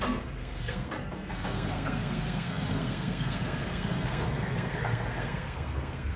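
A few clinks and knocks of kitchen utensils, then water starting to pour into a kadhai near the end.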